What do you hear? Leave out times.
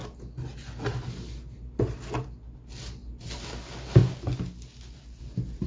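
Bubble wrap and a cardboard box rustling and crinkling as sneakers are handled, with scattered knocks of shoes being set down.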